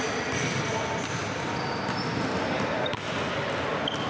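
Basketball bouncing on a hardwood gym floor, with a steady wash of room noise echoing in the large hall.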